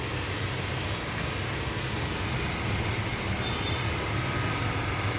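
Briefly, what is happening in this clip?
Steady whir and low hum of a desktop PC running with its case open: the CPU cooler fan and power-supply fan spinning just after power-on.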